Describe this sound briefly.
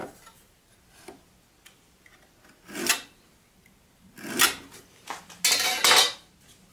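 Workshop handling noise: irregular clusters of metallic clinks, knocks and scrapes as tools and wood pieces are picked up and set down on a workbench.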